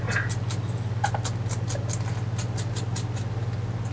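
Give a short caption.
Plastic garlic-and-pepper seasoning grinder being twisted over a salmon fillet: runs of quick dry clicks, with a few short high squeaks mixed in.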